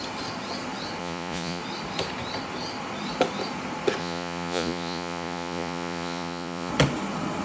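Metal bread-machine pan handled and tipped over onto a kitchen counter to release its risen dough: a few light clicks and knocks, the loudest a single knock about seven seconds in, over a steady background hum. A faint, high, rapid chirping runs through the first five seconds.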